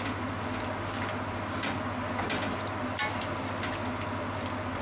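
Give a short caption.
Ground chicken bubbling and sizzling in broth in a frying pan, with a steady low hum underneath. Scattered sharp clicks, some of them chopsticks knocking against the pan as it is stirred.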